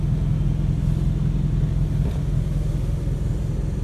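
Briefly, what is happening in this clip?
A car's engine and road noise heard from inside the cabin while driving on a wet road.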